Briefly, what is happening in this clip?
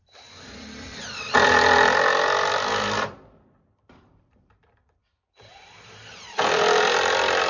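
Cordless drill driving three screws into wooden framing, one after another.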